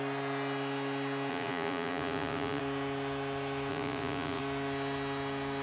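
Arena goal horn blowing one long, steady chord over a cheering crowd, the signal of a home-team goal.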